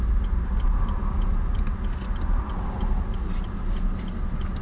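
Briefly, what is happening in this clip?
Car cabin noise picked up by a dashcam.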